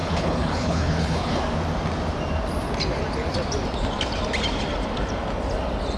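Outdoor football-court ambience: distant voices of players and onlookers over a steady background hum, with a low drone in the first two seconds and a few short sharp clicks in the middle.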